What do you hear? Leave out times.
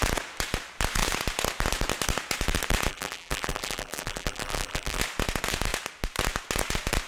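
A long firecracker chain going off.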